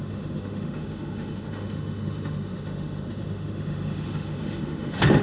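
Dishwasher drain pump running non-stop with a steady low electric hum, the sign of the fault where the flood float switch keeps the pump on. Near the end comes a single loud knock.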